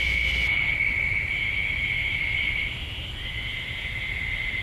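Steady high-pitched trill of night insects, fading briefly about three seconds in.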